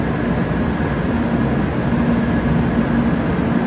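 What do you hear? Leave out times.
Steady hum of a JR West N700 series 7000 Shinkansen standing at the platform with its onboard equipment running: an even rushing noise with a faint steady low drone underneath.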